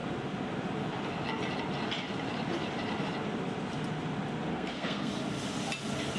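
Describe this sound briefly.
Steady noise of a commercial kitchen's gas range and grill running, with food sizzling on the grill.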